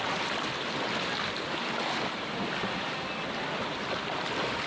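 Steady rushing of flowing water in a rocky hill stream, an even wash of sound with a few faint ticks.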